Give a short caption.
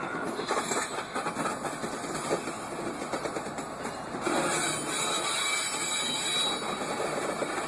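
GE ES44AC diesel-electric locomotive rolling past at close range, its diesel engine running.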